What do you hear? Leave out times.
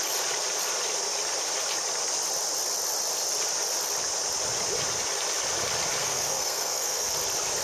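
Steady high-pitched chorus of insects over the rush of a flowing river.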